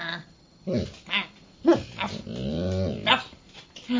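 A dog vocalizing in a run of short, pitch-bending whines and grumbles, with a longer, lower growl-like grumble about halfway through. This is the talkative chatter of a dog that is very vocal by nature, not a warning growl.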